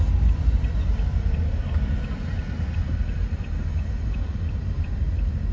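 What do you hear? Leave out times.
Low, steady rumble of a car driving slowly in city traffic, heard from inside the cabin: engine and tyre noise.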